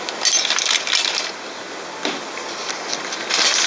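Aluminium foil wrapped round a grilled fish crinkling and rustling in short bursts as it is handled, from about half a second in to a second and a half, and again more steadily near the end.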